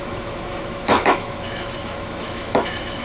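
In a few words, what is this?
paint bottle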